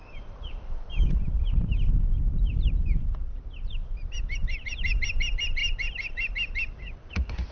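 Ospreys calling: short, high whistled chirps that break, about four seconds in, into a fast run of about eight chirps a second lasting between two and three seconds, over a low rumble of wind on the microphone.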